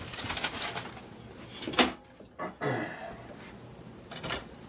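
Handling and rustling noise on a traditional bow, then one sharp snap about two seconds in as the bow quiver is popped off the bow, followed by a couple of light knocks as the quiver is put away.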